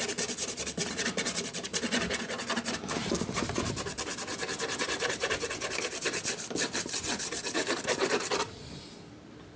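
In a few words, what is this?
pastel on paper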